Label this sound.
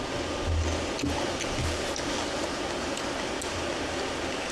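fork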